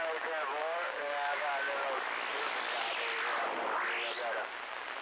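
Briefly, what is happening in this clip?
CB radio receiver audio.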